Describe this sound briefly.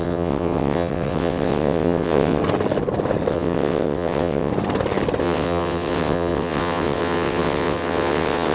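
Helicopter hovering low overhead while it sets down a sling-loaded cargo box, its rotor running steadily.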